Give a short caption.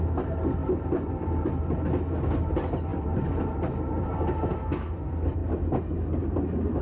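Passenger car wheels rolling along jointed track, with a steady low rumble and irregular clicks and knocks as the wheels cross rail joints.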